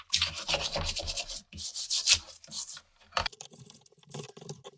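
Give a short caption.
Brush scrubbing a rusty steel bayonet blade in a plastic tub of soapy water: wet rubbing and scraping strokes that come in bouts.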